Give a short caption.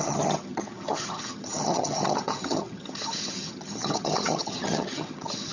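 A pug snorting and slurping in irregular bursts as it licks and chews spray cheese out of a rubber KONG toy, its short snout pressed into the toy's opening.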